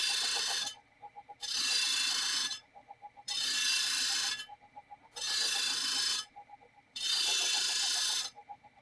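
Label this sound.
knife sharpening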